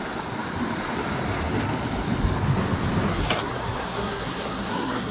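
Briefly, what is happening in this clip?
Steady rushing noise of wind on the microphone and the sea washing on the shore, with a couple of faint clicks.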